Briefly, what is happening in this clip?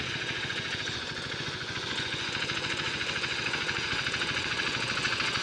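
Engine of a Quick Capung Metal mini hand tractor running steadily as it pulls a harrow through a flooded rice paddy.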